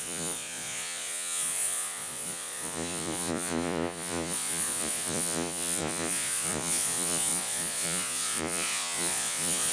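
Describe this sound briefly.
Honeywell Garrett turboprop engine of a de Havilland Turbo Otter running up, its high turbine whine rising steadily in pitch as the power comes up and the sound grows louder.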